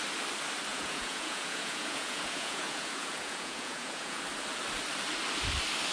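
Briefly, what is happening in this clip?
Small waterfall spilling in thin streams over layered rock ledges into a shallow pool: a steady rushing splash of water.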